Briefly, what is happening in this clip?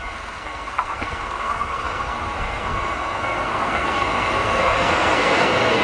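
KiHa 183 series 'Crystal Express' diesel multiple unit approaching and passing.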